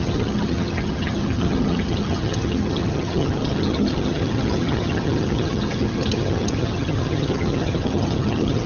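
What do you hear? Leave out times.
Water trickling and dripping steadily in a fish tank over a low steady hum, with a few faint clicks.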